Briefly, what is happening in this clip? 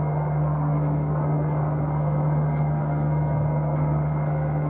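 Marker pen writing on paper in short, faint scratchy strokes over a steady low hum.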